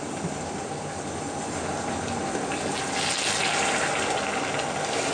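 Hot butter-and-sugar rum glaze bubbling and sizzling in a saucepan as it is stirred with a spoon, growing louder and brighter about three seconds in.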